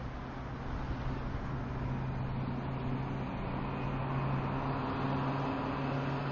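A steady low mechanical hum with an even rushing noise, fading in over the first second.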